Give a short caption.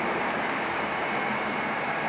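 Airbus A319 twin-jet airliner on landing approach.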